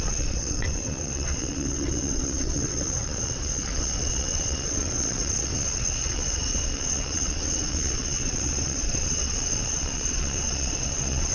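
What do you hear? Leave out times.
Night chorus of crickets: a continuous, fast-pulsing high trill.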